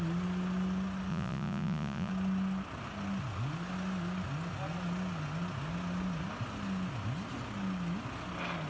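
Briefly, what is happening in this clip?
A heavy vehicle's engine runs steadily.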